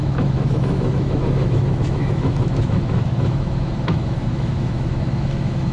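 Steady low mechanical hum, like a running engine, with a couple of faint clicks of small hardware being handled.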